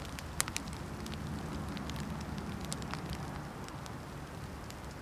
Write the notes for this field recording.
Going back to my hone from daily walk.